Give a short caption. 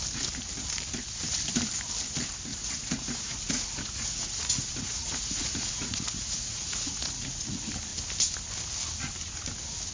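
Footsteps and rustling of several people walking through grass and into brush, a scatter of irregular soft knocks, over a steady high-pitched hiss.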